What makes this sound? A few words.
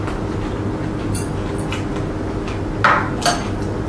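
cutlery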